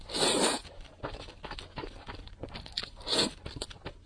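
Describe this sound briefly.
Close-miked eating of saucy black noodles.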